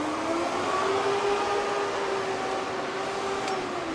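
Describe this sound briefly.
Outdoor traffic noise with a few knocks.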